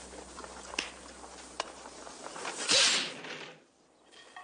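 Old film soundtrack: a loud sharp crack with a swish about three seconds in, a wooden board snapping under a strike, over steady hum and hiss that drop away soon after. Two light clicks come before it, and a few faint bird chirps near the end.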